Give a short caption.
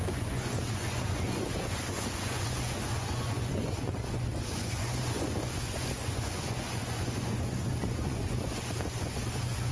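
Water rushing and churning along the hull of a fast-moving tour boat, with wind buffeting the microphone and a steady low drone from the boat's engines underneath.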